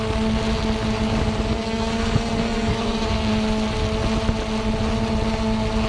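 Xiro Explorer G quadcopter's motors and propellers whining steadily while it hovers low, close up as heard from the camera it carries, several steady pitched tones over a rushing noise.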